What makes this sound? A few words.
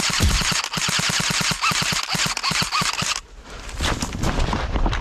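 airsoft gun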